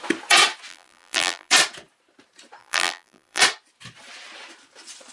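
Pneumatic upholstery staple gun firing five times, irregularly spaced, as staples are driven through the cover fabric into the plywood seat board. Faint rustling of the fabric being handled between shots.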